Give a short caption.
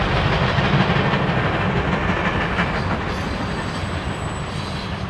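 Train passing, its railcars rolling steadily over the rails.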